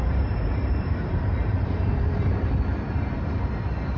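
Union Pacific freight train's cars rolling along street-running track, a steady low rumble.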